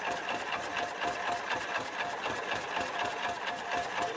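Small wooden fishing boat's inboard engine idling with a fast, even beat.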